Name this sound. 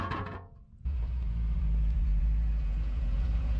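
car engine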